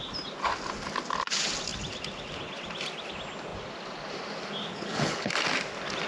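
Rustling and crackling of brush and gear being handled, with scattered clicks and two louder crackles about one and a half and five and a half seconds in, and a few faint bird chirps.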